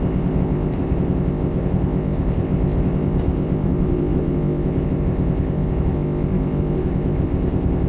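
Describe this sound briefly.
Steady cabin noise inside an Airbus A320 taxiing, its jet engines running at low power with the rush of the cabin air.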